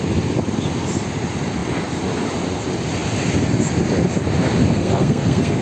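Sea surf breaking and washing up the shore, mixed with strong wind buffeting the microphone as a steady low rumble.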